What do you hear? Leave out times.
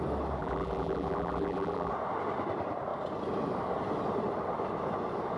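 WAP-4 electric locomotive and its long rake of Garib Rath coaches passing close by: a loud, steady rumble and clatter of wheels on the rails.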